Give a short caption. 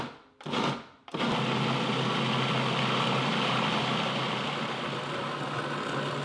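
Food processor motor blending hummus: three short pulses.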